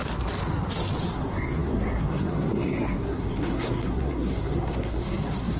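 Rustling of a plastic bag and reed leaves as handfuls of molehill soil are scooped into the bag, with a few faint, brief bird chirps.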